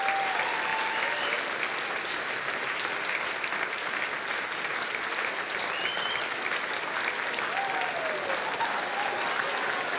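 A large crowd applauding steadily and loudly, with a few voices whooping over the clapping.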